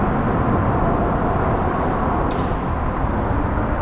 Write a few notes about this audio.
Quick recording underneath the bridge!